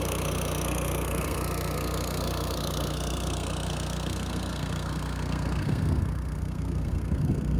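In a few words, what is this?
motor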